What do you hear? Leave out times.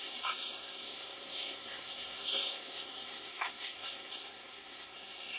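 Water from a handheld shampoo-basin sprayer running over wet hair into the basin, with fingers rubbing the scalp.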